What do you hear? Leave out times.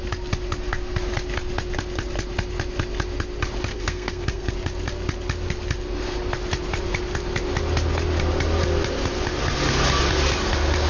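Utensils at work in egg-bread preparation: scattered clatter and knocks.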